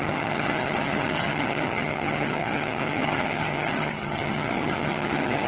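Water rushing through the open spillway gates of a dam and churning in the river below: a loud, steady rush.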